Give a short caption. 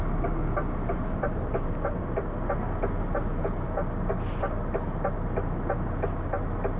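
DAF CF truck's diesel engine running at low revs, heard from inside the cab as the artic creeps through traffic, with a steady, even ticking over the hum.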